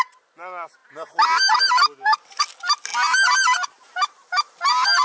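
Geese honking: quick repeated honks, several overlapping, in a few bursts with short pauses between.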